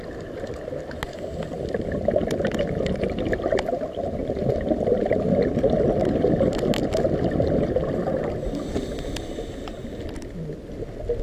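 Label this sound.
underwater ambience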